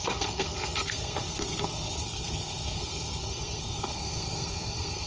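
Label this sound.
tennis ball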